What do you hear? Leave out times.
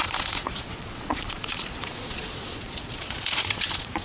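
Crisp toasted bread crust crackling and crunching in short bursts as hands press down on a ham and cheese sandwich on a wooden board, with a few sharp clicks.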